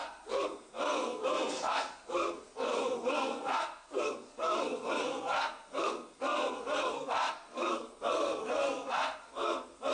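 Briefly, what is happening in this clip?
A group of men chanting zikr in unison, repeating a short devotional phrase over and over in a fast, steady rhythm.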